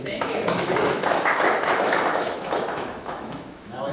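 An audience applauding, a dense patter of many hands clapping. It swells in the middle and dies away near the end.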